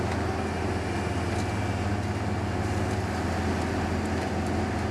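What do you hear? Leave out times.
Heavy construction machinery engines from a concrete boom pump and screeding machines, running steadily in a continuous low drone.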